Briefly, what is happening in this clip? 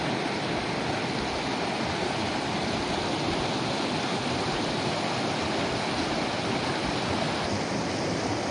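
Muddy floodwater rushing and churning in a steady noise, pouring through breached field embankments and over stones. Its texture changes abruptly a few times, with two short dropouts.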